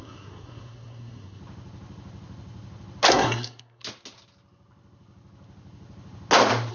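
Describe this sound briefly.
Mak 90 AK-pattern semi-automatic rifle firing four single 7.62×39 shots at uneven intervals; the rifle has been failing to feed and cycle reliably.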